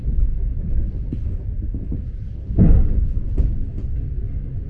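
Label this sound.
train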